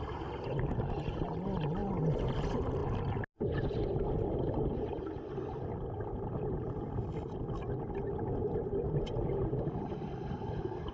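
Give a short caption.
Underwater sound of a diver breathing through a regulator.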